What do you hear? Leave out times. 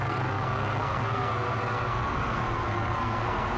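Syma X8C quadcopter's four brushed motors and propellers whirring steadily in flight, heard loud and close from the craft's own camera. The whine dips slowly in pitch.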